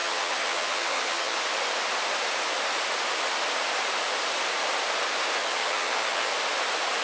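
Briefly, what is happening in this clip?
Waterfall on a mountain river: a steady, even rush of falling water with no separate splashes.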